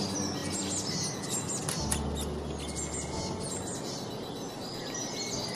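Eurasian blue tit calling: a run of short, high chirps and quick notes sliding down in pitch, with a couple of sharp clicks.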